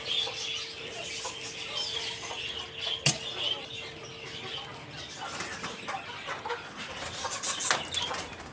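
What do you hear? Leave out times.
Aseel roosters clucking.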